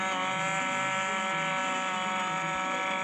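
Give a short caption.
Westpoint electric blender's motor running at full speed, grinding fresh coriander, green chillies and garlic with a little water into chutney: a loud, steady high whine.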